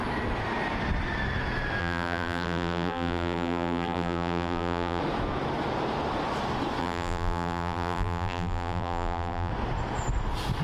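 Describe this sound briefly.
Heavy diesel trucks, Kenworths among them, passing close by one after another with cars in between, their engines running loud and steady.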